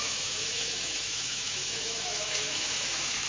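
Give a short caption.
Shami kababs shallow-frying in oil on a tawa: a steady sizzle, with a few light clicks as patties are set into the pan.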